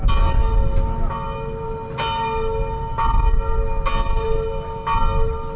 Church Bells at Zlarin, Croatia - (788 UNI) Church Bells at Sunday
Sunday early morning (6:30 am) bells recorded from a boat, thus the crackling sound, wind, and voices.
Recorded with UNI mics of Tascam DR 100 Mk3.